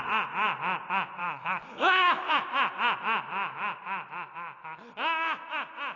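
A man's long, sinister horror-villain laugh: a run of 'ha's at about four a second. It swells louder near the middle and again later, then breaks off at the end.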